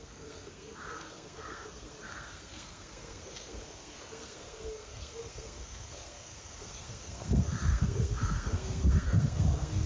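A crow cawing, three short caws in a row, then another three a few seconds later. Near the end a louder low rumbling noise comes in under the second set of caws.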